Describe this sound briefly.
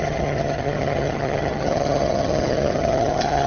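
Go-kart's small engine running hard on track, its note rising and falling as the kart speeds up and slows for corners.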